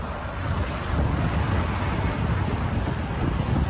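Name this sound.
ride sound effects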